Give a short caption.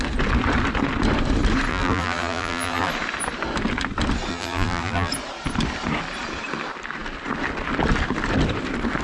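Mountain bike riding a dirt singletrack: tyres crunching over dirt and stones, with frequent short knocks and rattles from the bike over bumps and wind on the microphone.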